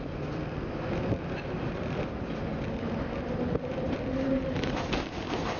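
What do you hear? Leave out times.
Ship-to-shore container gantry crane's trolley and hoist machinery running, heard from up on the crane, as the empty spreader is lifted off the ship and carried toward the quay.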